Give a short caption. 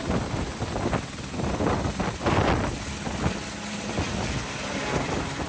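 Light three-bladed helicopter's main rotor and engine beating steadily as it approaches and hovers close.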